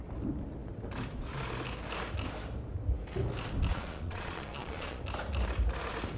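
Press photographers' camera shutters clicking in rapid bursts, several cameras firing at once and overlapping.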